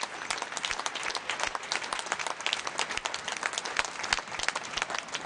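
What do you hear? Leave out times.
Large audience applauding steadily, a dense mass of clapping.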